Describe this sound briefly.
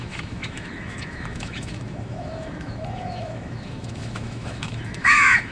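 House crows calling.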